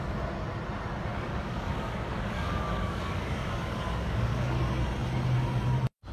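Steady low rumble of city traffic, which cuts off abruptly near the end.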